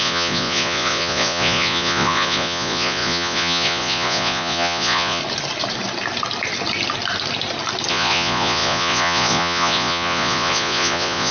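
Round potato slices deep-frying in hot oil in a pan: a steady sizzle with many small crackles and pops.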